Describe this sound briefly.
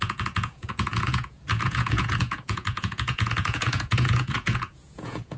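Fast typing on a white NuPhy Halo75 mechanical keyboard.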